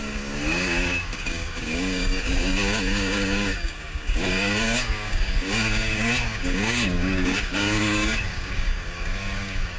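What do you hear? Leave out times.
Two-stroke Suzuki RM motocross bike being ridden, its engine revving up and down repeatedly as the throttle is worked.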